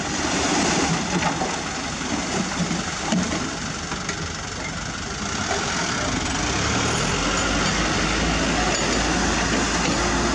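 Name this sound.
dump truck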